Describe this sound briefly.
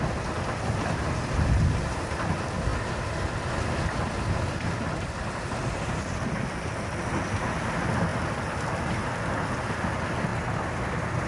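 A hailstorm with hail and heavy rain pelting down: a loud, steady, dense hiss of countless impacts that holds unchanged throughout.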